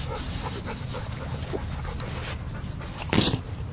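A dog panting quickly close by, with one brief loud noise about three and a half seconds in.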